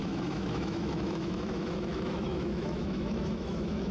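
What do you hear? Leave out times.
Twin-engine jet airliner climbing out just after takeoff and passing overhead.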